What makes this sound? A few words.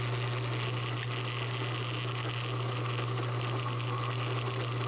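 drill press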